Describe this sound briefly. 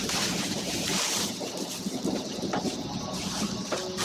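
Dry grass thatch rustling and crackling as it is gathered and pressed down by hand, in several surges.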